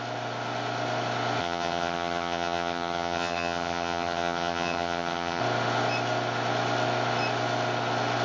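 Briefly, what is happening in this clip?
Induction heater running while it brings small steel wire to a forge-welding heat in its coil: a steady electrical hum with several fixed tones.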